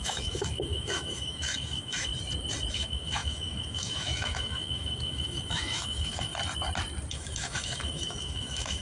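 Machete blade chopping and scraping into dry soil while digging a planting hole: a series of short sharp knocks, the strongest about half a second in and again around six and a half and eight and a half seconds in. Behind it, a steady high chirring of insects.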